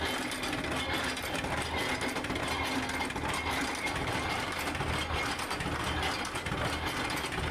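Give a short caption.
Automatic chain-making machine running, a dense, steady metallic clatter as it bends steel wire into chain links.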